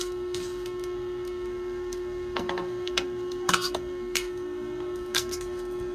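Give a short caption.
A steady hum runs throughout.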